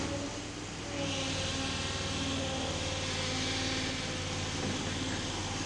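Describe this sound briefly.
Engine of a homemade half-scale tank running under load while the tank drives on its hydraulic track drives, its note rising and falling as the tank manoeuvres.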